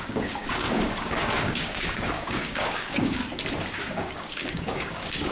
Angevillers, France - Rochonvillers mine
We are walking into the Rochonvillers underground mine, this is the main tunnel. We are crossing a place where the oxygen level is very poor. As this is dangerous, we are going fast. This is stressful. Recorded fastly while walking.
31 October, 09:30